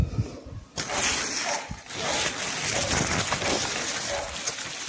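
Raspberry leaves and canes rustling as a hand pushes into the bush, with a short handling bump at the start.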